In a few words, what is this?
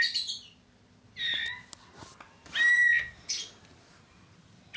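songbird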